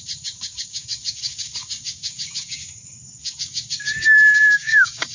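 Insects chirping in a fast, even rhythm, about five chirps a second. About three and a half seconds in comes a loud single held whistle that drops in pitch at its end. A quick run of sharp clicks follows near the end.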